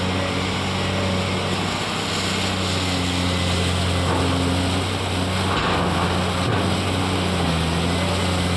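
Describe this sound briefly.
Caterpillar 390D large crawler excavator's diesel engine running hard while digging and swinging a load, its pitch dipping and recovering at times as it works.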